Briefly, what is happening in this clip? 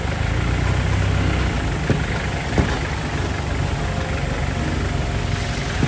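Motor vehicle engine running steadily with a low rumble under a constant hiss.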